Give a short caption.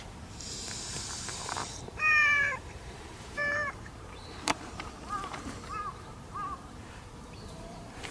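A cat meowing repeatedly at close range: about half a dozen short meows.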